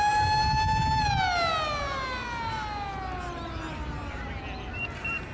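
A motor-driven siren sounding once: it winds up quickly to a steady high pitch, holds for under two seconds, then winds down slowly over about four seconds.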